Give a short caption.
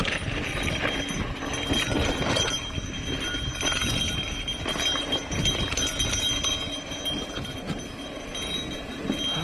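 Mountain bike riding down a rocky dirt trail: tyres rolling and crunching over dirt and rock, with the bike rattling and knocking over bumps throughout.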